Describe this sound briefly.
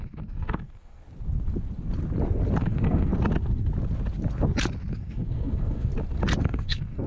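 Mountain bike descending a muddy forest trail, heard from a helmet camera: wind buffeting the microphone over tyre noise on dirt, with frequent rattles, clicks and knocks from the bike over roots and bumps.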